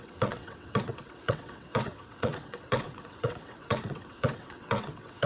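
2200-grit diamond sharpening stones on a guided knife sharpener stroked along a steel knife edge, alternating left and right. The stroke comes in a steady rhythm of about two a second, each a short, sharp scrape.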